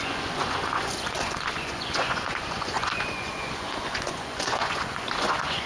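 Footsteps on gravel and grass: irregular steps and scuffs of someone walking.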